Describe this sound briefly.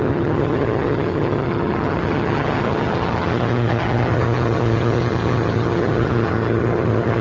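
Engine and propeller of a light aircraft running steadily in flight.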